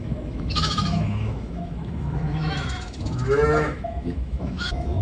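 Sheep bleating: a short bleat about a second in, then a longer, wavering bleat between three and four seconds in, and another brief call near the end.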